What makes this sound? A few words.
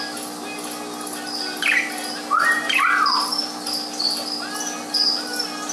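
budgie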